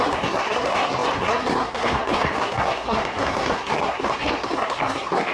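Audience applauding: many hands clapping irregularly.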